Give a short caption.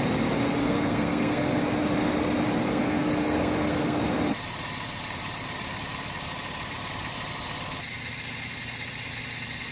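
Toyota 22R-E four-cylinder engine idling while its cooling system is burped through a funnel jug on the radiator.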